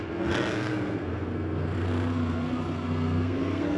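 Megalodon monster truck's supercharged V8 engine revving hard, its pitch dipping and swelling and then climbing near the end as the truck is thrown up on two wheels.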